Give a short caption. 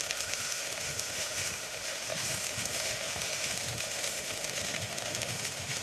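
Bicycle tyres rolling over a gravel trail: a continuous crackle and crunch of loose stones, with wind rumbling on the microphone underneath.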